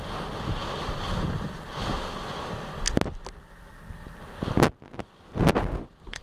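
Storm gusts and heavy rain lashing a window pane: a steady rushing noise, then from about halfway several loud, sudden blasts as the gusts hit.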